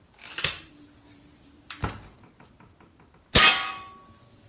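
A Diana 240 Classic break-barrel spring-piston .177 air rifle firing once, a sharp crack with a short ring as it dies away. Two quieter knocks come before it. After its rebuild and new trigger module the shooter hears no spring twang in the shot.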